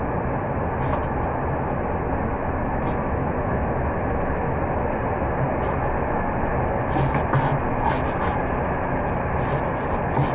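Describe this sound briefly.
Meat cleaver slicing raw meat on a cutting board.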